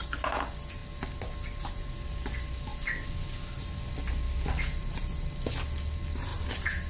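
A metal slotted spoon clinking and scraping against a stainless-steel bowl while stirring hot oil into flour: a run of irregular light clinks, the loudest about half a second in.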